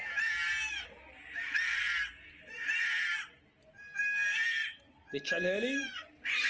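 Two cats fighting, screaming at each other in high, drawn-out yowls that come about once a second, with a lower gliding cry about five and a half seconds in.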